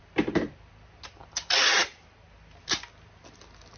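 Clear tape being unrolled from a handheld tape dispenser, with a short loud rasp of tape coming off the roll about one and a half seconds in. A knock comes just before it and a sharp click about a second after.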